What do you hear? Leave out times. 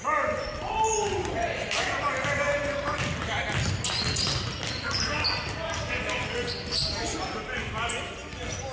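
Basketball bouncing on a hardwood gym floor during a full-court game, the bounces echoing in a large gym, with players' voices and shouts throughout.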